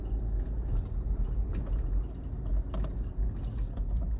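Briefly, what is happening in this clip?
Inside the cab of a 2005 Toyota Prado crawling over a rough dirt track: a low engine and road rumble, with frequent rattles, knocks and jangling from the body and loose items as it bumps along.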